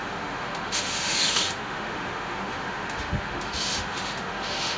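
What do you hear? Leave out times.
Servo motors in a 3D-printed robotic hand whirring in short bursts as the fingers curl closed.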